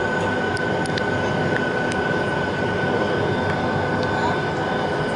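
Boeing 757-200 jet engines running, heard inside the cabin over the wing: a steady rumble with a high, steady whine and a few faint ticks.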